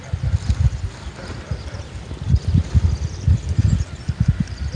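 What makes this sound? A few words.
thumps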